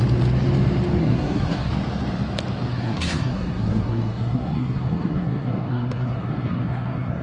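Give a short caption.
2004 Ford Ranger pickup driving away, its engine and tyre noise fading steadily into the distance. A passing truck's engine recedes with it.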